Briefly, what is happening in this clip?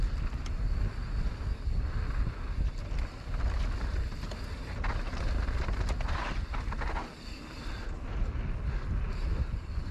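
Mountain bike riding down a dirt flow trail, heard raw: tyres rolling over the ground with scattered rattles and knocks from the bike over bumps, and wind buffeting the microphone throughout.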